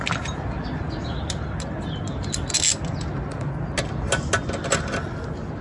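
Irregular sharp metallic clicks and clinks of a socket tool being handled and fitted onto a motorcycle's rear brake caliper bolt. The loudest comes about three seconds in, with a few more between four and five seconds.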